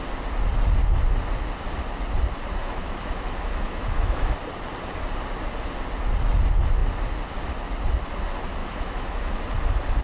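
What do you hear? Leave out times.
Handheld gas blowtorch burning with a steady hiss.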